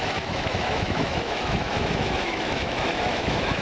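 Steady outdoor ambience of a busy swimming pool: a wash of far-off bathers' voices under an even noise, with wind rumbling on the microphone.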